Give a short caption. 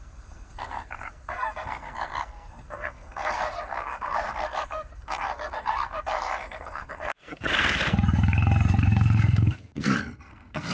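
A faint steady hiss.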